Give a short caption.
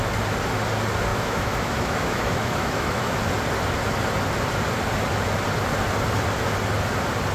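Steady rain falling through a pecan orchard's trees onto the grass, an even hiss that never lets up.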